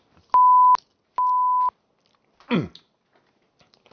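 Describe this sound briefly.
Three short, steady, high censor bleeps, with two brief vocal cries falling sharply in pitch between them.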